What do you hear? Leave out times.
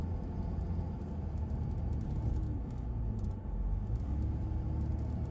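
A road vehicle being driven, heard from inside the cabin: a steady low rumble of engine and road noise.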